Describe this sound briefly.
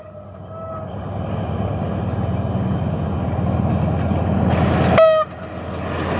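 Trains crossing a steel truss railway bridge.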